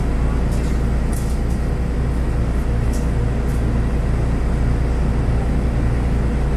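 Apron shuttle bus driving along, a steady low rumble of engine and road noise heard from inside the bus, with a few brief faint ticks or rattles.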